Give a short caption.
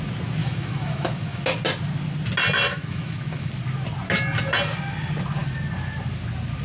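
Onions, tomatoes and spices sizzling in a metal wok as they are stirred, with a steel ladle scraping and knocking against the pan.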